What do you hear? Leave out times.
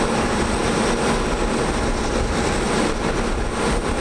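Truck diesel engine running steadily to drive the hydraulics of a Terex Telelect Commander 6000 digger derrick as its boom is worked, a constant hum with a faint high whine.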